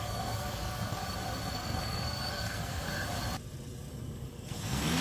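Jetson ONE personal electric aircraft's eight motors and propellers whirring at low speed just after start-up, with a steady whining hum. After a sudden drop about three and a half seconds in, the rotors spool up near the end into a much louder, deeper drone with rushing air as the craft lifts off.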